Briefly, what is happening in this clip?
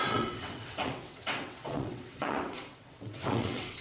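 Irregular wooden knocks and rubbing from hands working at a wooden bakery kneading trough.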